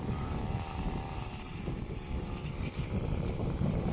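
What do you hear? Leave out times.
Backpack brush cutter's small engine running while cutting grass, its pitch rising and falling with throttle and load.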